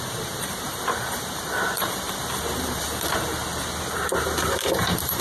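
Small parts of a home-built RC car being handled: sparse light clicks and taps of plastic pieces, coming more often in the last second and a half.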